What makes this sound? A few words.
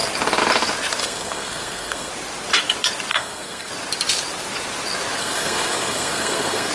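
clicks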